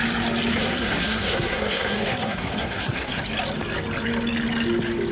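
Cooking oil pouring in a steady stream into a plastic blender jar, the jar filling.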